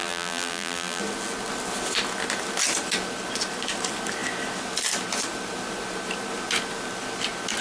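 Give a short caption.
Scattered light clicks and taps of a plastic slime tub and its lid being handled, long fingernails clicking on the plastic.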